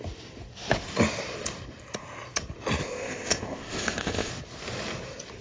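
Clear plastic shrink-wrap on a cylindrical toy package crinkling and crackling as fingers pick and tear at it, with scattered sharp clicks.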